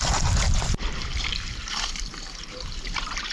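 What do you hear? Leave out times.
Water trickling and dripping from freshly boiled noodles held in a steel bowl over a pot as they are drained, with scattered small clicks.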